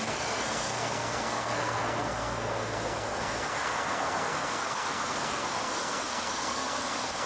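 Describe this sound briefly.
Aquarama Stargate S111 gantry car wash spraying a car with high-pressure water jets: a loud, steady rushing hiss with a faint low machine hum underneath.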